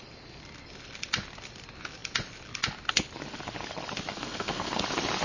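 Crackly wind buffeting on a bicycle-mounted camera's microphone while riding, growing louder, with four or five sharp clicks in the first half.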